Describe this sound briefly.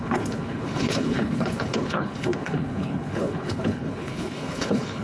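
Hands working silicone coolant hoses and their clips into place in a car engine bay: scattered, irregular clicks and knocks over soft rustling handling noise.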